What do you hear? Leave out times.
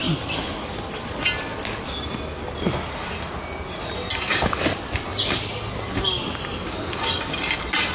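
Axe chopping wood: a few scattered blows.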